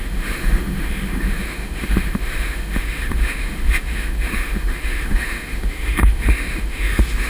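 Mountain bike rolling along a dirt singletrack: a steady low rumble from the tyres and frame, with light rattles and knocks over bumps and one sharp knock about six seconds in.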